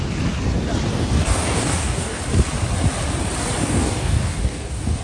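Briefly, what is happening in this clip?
Small sea waves washing over a pebble shore, with wind buffeting the microphone in uneven gusts.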